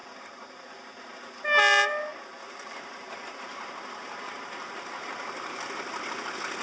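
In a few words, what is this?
freight train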